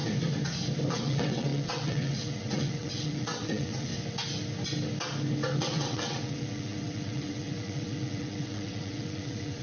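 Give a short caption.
Wok stir-frying over a high gas flame.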